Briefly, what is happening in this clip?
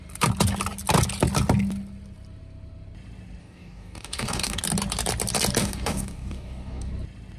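A car tyre slowly rolling over objects and crushing them: repeated bursts of cracking and crunching.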